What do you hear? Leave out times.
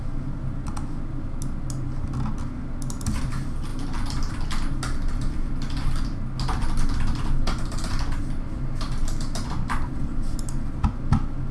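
Typing on a computer keyboard.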